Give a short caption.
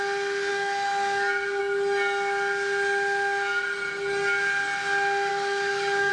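A 9 kW CNC wood router spindle whines at a steady high pitch.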